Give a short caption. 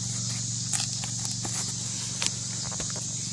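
Steady high-pitched insect buzz over a low steady hum, with a few light clicks and rustles from hands handling a cut fiberglass-and-balsa deck panel.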